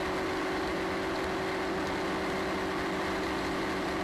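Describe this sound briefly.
Motorcycle engine droning at motorway cruising speed over wind and tyre noise.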